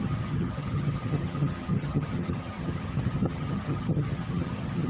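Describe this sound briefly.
Wind noise from an electric fan's draft buffeting the phone microphone: a steady low rumble that flutters constantly, with a faint fan hum underneath.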